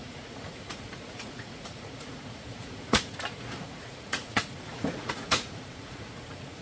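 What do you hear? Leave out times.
About a dozen sharp, irregular cracks and pops over a steady hiss.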